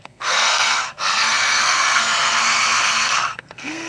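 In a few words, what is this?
RC excavator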